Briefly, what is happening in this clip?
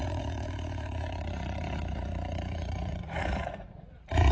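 Big cats roaring and snarling in a string of short clips joined by abrupt cuts. The first part is a run of rising-and-falling calls.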